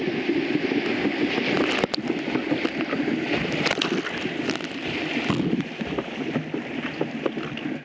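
Whitewater rapids rushing and splashing against the bow of a sit-on-top kayak, with waves slapping and breaking over the deck, heard close at the waterline. Near the end it cuts abruptly to a steady, brighter rushing hiss.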